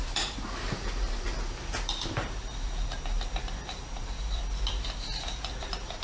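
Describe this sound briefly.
Scattered light clicks and small metal clinks as the bearing shells of a Rolls-Royce Merlin XX connecting rod are oiled: a hand pump oil can being worked while the steel rod and its bearing cap are handled.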